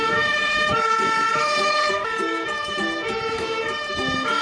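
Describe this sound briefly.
Fire engine's two-tone siren, sounding steadily and alternating between high and low notes.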